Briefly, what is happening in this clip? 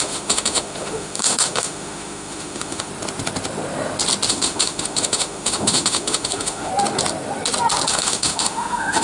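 Small sponge dabbing paint through a plastic rose stencil onto paper: a run of quick, irregular soft taps.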